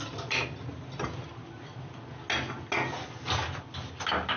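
Kitchen handling sounds at the stove: sharp clicks and clinks of cookware and utensils, one every second or so with a quicker cluster near the end, over a faint low steady hum.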